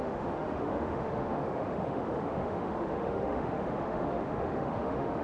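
Steady, even rushing noise of a white-noise track of waves and surf, holding one level with no breaks.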